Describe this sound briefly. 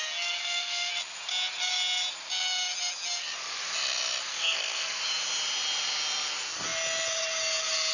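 A power tool working metal, a loud steady whine over heavy grinding hiss.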